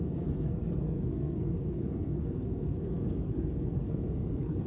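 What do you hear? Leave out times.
Steady jet airliner cabin noise in flight: an even, loud low rumble of the engines and rushing air, heard from inside the cabin at a window seat.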